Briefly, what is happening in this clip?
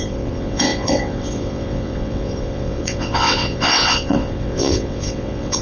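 Metal spoon and fork clinking and scraping on a ceramic plate in short, scattered taps.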